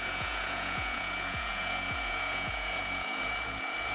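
American Angler electric fillet knife running steadily with a high, even motor whine while its reciprocating blade slices flat along a flounder's backbone to debone it.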